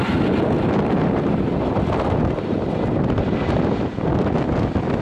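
Wind buffeting the microphone over the steady rumble of an Airbus A320 airliner's jet engines on landing approach, gear down.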